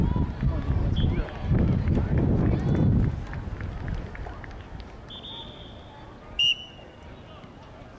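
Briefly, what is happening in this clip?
Outdoor soccer-field sound.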